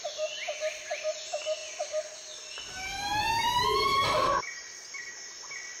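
Soft soundtrack effects: a run of short, evenly spaced chirps, about three a second, like a cricket or small bird, then rising gliding tones about halfway through and a couple of held high tones near the end.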